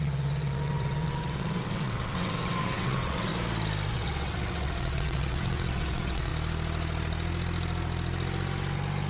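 A John Deere tractor's diesel engine pulling a trolley loaded with soil. It runs steadily; its note drops a little around the middle and climbs again toward the end.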